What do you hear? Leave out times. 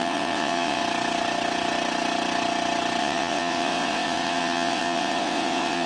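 Portable air compressor running steadily to fill its tank, a loud, even machine drone that holds one pitch throughout.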